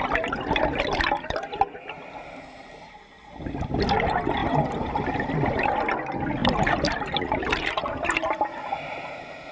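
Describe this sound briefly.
Scuba diver breathing through a regulator underwater.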